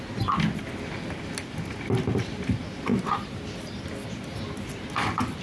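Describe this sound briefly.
Small scattered knocks and clicks of a cream jar and its plastic screw lid being handled and set down on a tabletop, about half a dozen in all.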